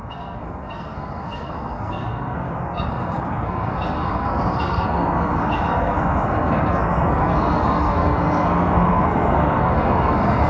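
Outdoor ambience fading up: a steady low rumble, with short bird calls repeating over it.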